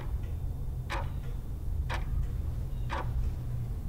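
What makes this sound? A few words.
clock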